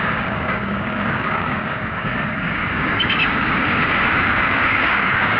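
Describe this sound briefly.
Steady rush of wind and road noise from a vehicle moving along a road, with no clear engine note.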